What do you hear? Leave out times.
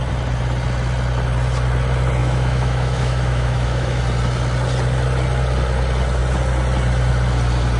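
Heavy diesel earth-moving machinery engine running steadily.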